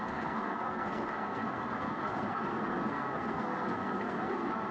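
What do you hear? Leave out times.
Model train running on a layout: a steady mechanical running noise from the locomotive and its wheels on the track, with a faint, regular ticking.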